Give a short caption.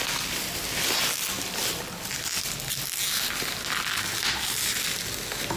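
Bubble wrap crinkling and crackling unevenly as it is handled and pulled off a glass baking dish.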